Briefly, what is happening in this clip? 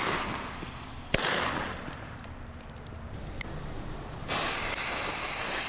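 Weco Donnerschlag firecrackers going off: hissing.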